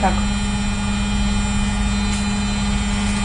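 A steady low electrical hum, with a couple of faint clicks late on.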